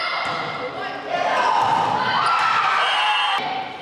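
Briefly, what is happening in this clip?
Volleyball being hit back and forth in a gym, a series of sharp smacks spread through the rally, with players and spectators shouting and calling over it, all echoing in a large hall.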